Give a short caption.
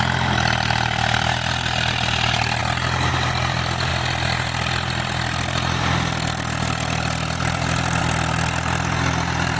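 Swaraj 855 FE tractor's three-cylinder diesel engine running steadily as it works a flooded paddy field.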